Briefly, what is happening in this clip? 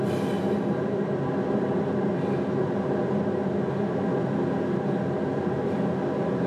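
Recording of two industrial fans played back as white noise: a loud, steady whirring with several even hum tones running through it, unchanging throughout.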